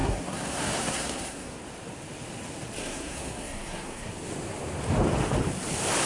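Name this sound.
sea waves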